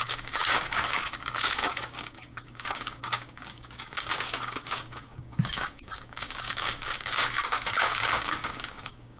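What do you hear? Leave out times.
Foil wrapper of a Panini Select trading-card pack being torn open and crinkled in repeated bursts, along with the cards being handled.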